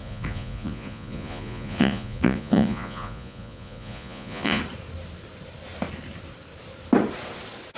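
Metal spoon stirring dry flour in a ceramic bowl, clinking against the bowl several times at irregular moments.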